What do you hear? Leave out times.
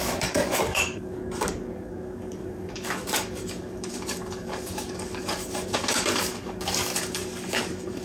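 Household clutter being handled and sorted out of a cabinet.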